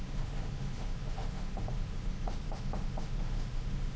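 Felt-tip marker writing on paper, a quick series of short scratchy strokes in two bursts as letters are formed, over a steady low hum.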